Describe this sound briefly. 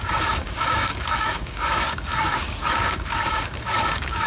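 Fire churn's large wooden spindle spun back and forth by a rope pulled alternately from each side, its tip grinding against the wooden hearth board to build friction heat.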